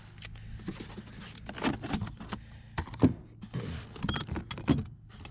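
Tools and plastic plumbing fittings clattering and clinking together as a hand rummages through a cardboard box of them: a quick, irregular run of knocks and rattles.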